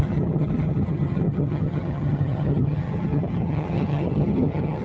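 Motorcycle riding at road speed: a loud, uneven rush of engine, road and wind noise on the phone's microphone.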